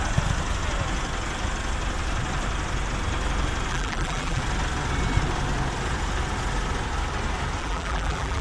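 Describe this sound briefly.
Farm tractor diesel engines running steadily, a low even drone.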